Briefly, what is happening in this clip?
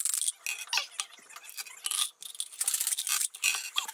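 Dice rattling in a plastic dice cup and clattering onto a wooden tabletop, over and over.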